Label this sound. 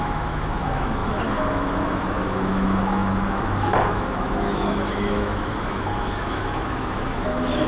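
cricket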